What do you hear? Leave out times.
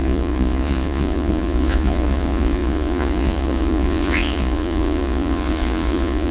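A steady low hum from a running machine or electrical supply, unchanging throughout, with a few faint brief higher sounds over it.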